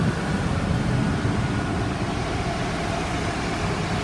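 Ford 6.7-litre Power Stroke V8 diesel idling steadily in a 2015 F-550 bus.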